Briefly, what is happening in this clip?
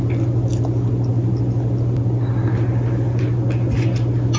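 Close-up eating sounds at a table: chewing and small clicks of a spoon and mug, over a steady low hum.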